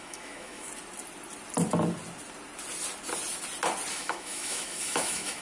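A hand kneading maida flour and water into dough in a plastic bowl on a hard floor, with a few scattered knocks as the bowl is pressed and shifted. The loudest knocks come about one and a half seconds in.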